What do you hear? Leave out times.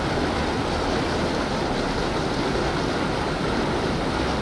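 Turbulent white water churning up from a river outflow, rushing steadily and loudly.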